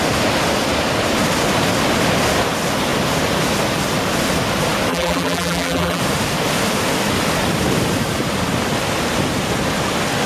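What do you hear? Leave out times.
Flash-flood water rushing and churning over sandstone ledges and pouroffs, a steady, continuous rush whose hiss grows and fades a few times.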